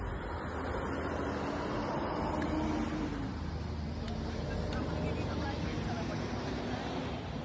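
Steady motor vehicle noise from the street, with a low engine hum, along with background voices.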